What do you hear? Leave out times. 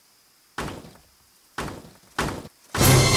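Three heavy thuds.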